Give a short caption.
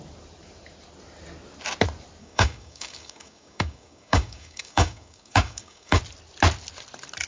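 Hollow-ground knife blade chopping into a stick of seasoned wood, a dozen or so sharp chops.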